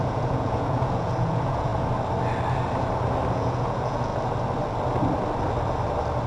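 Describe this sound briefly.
Steady low machine hum with a rushing noise from brewhouse equipment, such as the electric brew kettle heating the wort and the room's fans. It holds level throughout, with no sharp events standing out.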